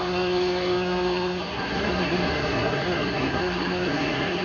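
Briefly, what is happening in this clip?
Metal lathe running with a steady whine as a cutting tool grooves a rusty steel cylinder.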